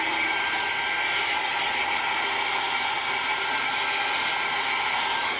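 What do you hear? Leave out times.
Hair dryer running steadily: a constant rush of air with a faint steady whine, blow-drying a toy poodle's coat.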